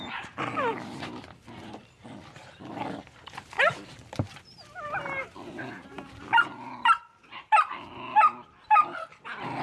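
Puppies whining and yipping, the calls sliding up and down in pitch, then a run of short sharp yips about twice a second in the second half.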